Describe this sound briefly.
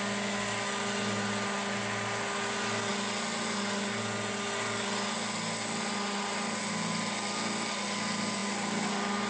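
Nearly 70-year-old Hoover 119 upright vacuum cleaner running steadily while pushed back and forth over a rug, vacuuming up carpet powder. A constant motor hum with a high airy hiss on top, its low hum wavering slightly with each stroke.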